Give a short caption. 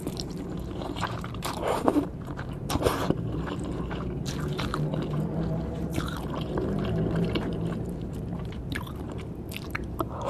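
Close-miked eating sounds: biting and wet chewing of raw salmon, soft rice noodles and crunchy shredded green papaya salad, with short sharp crunches scattered throughout.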